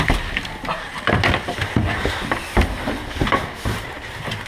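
Irregular sharp knocks and clicks, about a dozen, unevenly spaced, from movement through plywood walls and wooden floors.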